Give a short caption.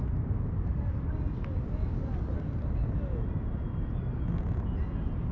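Outdoor street ambience: a steady low rumble of wind on the microphone over traffic noise, with faint voices in the background and a few sharp clicks.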